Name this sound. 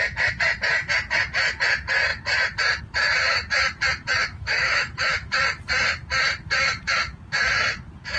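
chicken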